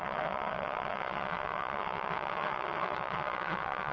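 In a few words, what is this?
electric motor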